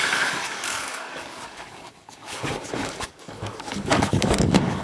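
A handheld camera jostled in a wooden room: a run of scuffs, knocks and rustling that grows louder about three seconds in, after a hiss that fades out over the first two seconds.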